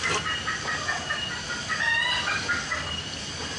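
Chickens clucking: a string of short calls, with a louder rising call about halfway through.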